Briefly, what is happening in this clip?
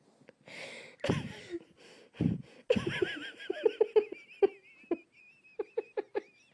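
A person giggling softly in short breathy bursts, mixed with short snuffling pulses from an old miniature pinscher.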